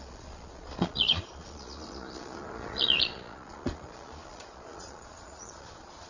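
A small bird chirping twice, short high chirps about two seconds apart, with a few faint light clicks.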